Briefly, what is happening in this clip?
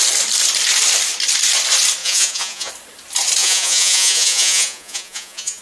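Aluminium foil crinkling and rustling in repeated bursts as it is handled around a baked quesillo in its mould. Glass and metal dishes clink and knock now and then.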